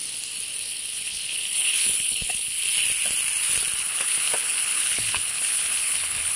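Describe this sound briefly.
Diced pork and onions sizzling as they fry in a wok. A metal ladle scrapes and clicks against the pan as they are stirred.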